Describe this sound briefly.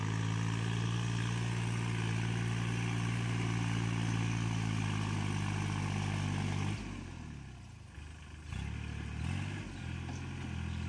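Kubota tractor's diesel engine running under load while driving a rear rotary tiller through wet paddy mud.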